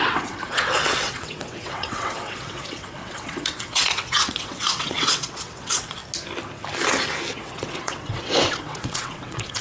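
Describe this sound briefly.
People eating rice and curry by hand: close-up wet chewing and mouth smacks with scattered small clicks.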